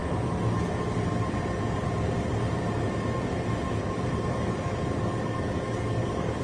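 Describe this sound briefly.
TCM Baler metal-chip briquetting press running, its hydraulic power unit giving a steady hum and whine.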